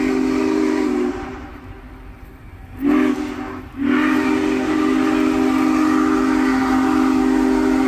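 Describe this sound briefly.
Union Pacific Big Boy 4014 steam locomotive's whistle blowing several low notes together, with steam hiss over them.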